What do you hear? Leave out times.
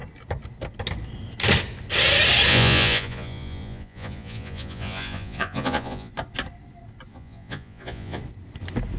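Scattered clicks and knocks of tools working the plastic door-panel trim.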